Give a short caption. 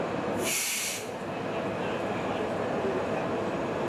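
Steady street-traffic rumble and crowd bustle heard from the open top deck of a tour bus.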